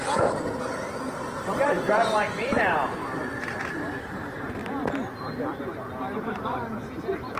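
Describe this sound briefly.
RC monster trucks racing on a dirt track.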